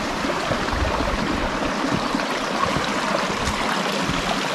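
A small stream of water running and splashing over rocks in a steady trickle.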